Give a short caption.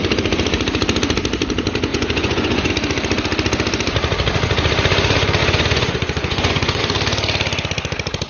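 Small go-kart engine running under throttle as the kart is driven, with wind and road noise.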